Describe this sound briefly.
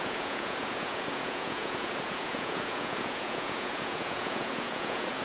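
Low, steady hiss of room tone and recording noise.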